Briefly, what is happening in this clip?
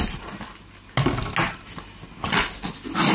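Packing tape being peeled and ripped off a heavily taped cardboard parcel: an irregular string of crackles, rips and rustles.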